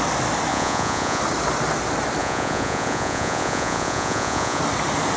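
Steady rushing of flowing floodwater, an even noise that holds without a break.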